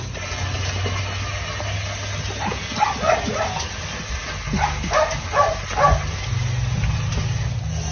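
Pit bull puppies yipping in short, high calls: a few about three seconds in, then a quick run of three or four a couple of seconds later.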